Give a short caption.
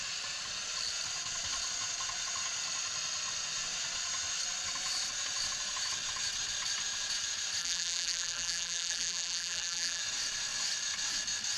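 Handheld powered drum auger running steadily, its spinning drum turning the cable in a grease-clogged kitchen sink drain line.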